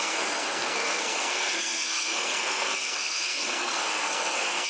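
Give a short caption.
Angle grinder with a cutting disc runs and cuts through the welds and screws holding steel mesh on a trailer door.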